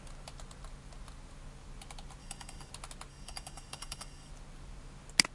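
Computer keyboard keys being typed in short quick runs as a password is entered, followed by one louder single click near the end, a mouse click, over a steady low hum.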